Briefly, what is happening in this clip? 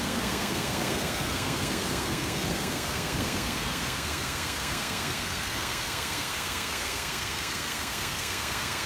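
Heavy rain pouring down in a thunderstorm, a steady hiss of downpour that holds even throughout.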